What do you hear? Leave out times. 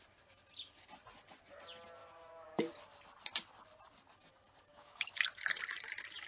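Kitchen sounds in sequence: sharp clicks and knocks of a drawer and things handled at the counter.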